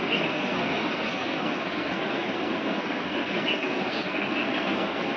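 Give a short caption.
Rural outdoor ambience: a steady, even hiss with a few faint, short bird chirps scattered through it.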